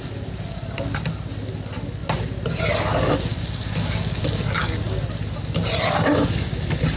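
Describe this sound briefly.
Steel spoon stirring and scraping fish intestines, potatoes and masala frying in oil in a wok, over a light sizzle. The spoon clicks against the pan now and then.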